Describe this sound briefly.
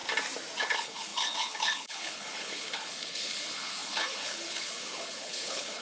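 Raw steak sizzling on an extremely hot cooking stone as it is sliced, the meat searing where it touches the stone.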